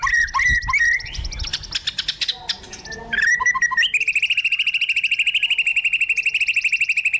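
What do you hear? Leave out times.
White-rumped shama singing loudly: a run of varied whistled phrases with sliding notes and sharp clicks.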